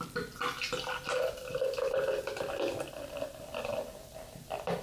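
Beer glugging out of a glass bottle into a glass beer mug, gurgling and splashing unevenly as the mug fills with foam.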